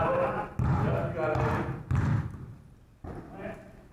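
Basketball bouncing on a hardwood gym floor, about four bounces roughly a second apart, each echoing in the large hall, with players' shouts over the first half.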